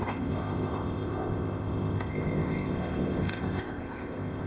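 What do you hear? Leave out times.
Double-stack intermodal freight train of container well cars rolling past: a steady rumble and clatter of steel wheels on rail.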